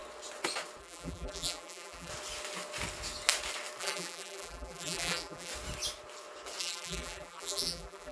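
Scissors cutting through bubble wrap and tape, the plastic crinkling and rustling in irregular short bursts, with a sharp snip or click about three seconds in.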